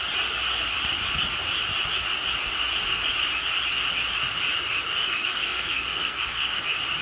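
A dense chorus of many frogs calling at once, a steady high-pitched croaking with no single calls standing out.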